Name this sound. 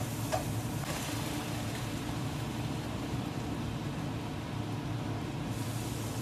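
frying pan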